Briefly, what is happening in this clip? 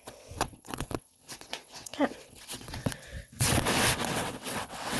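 Phone being handled close to the microphone: a few sharp knocks and clicks.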